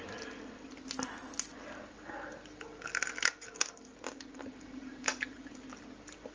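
Raw fish-sauce-pickled blue crab shell cracking and crunching as a crab section is pulled apart by hand and the legs are bitten. It comes as an irregular scatter of sharp cracks, the loudest about three and five seconds in.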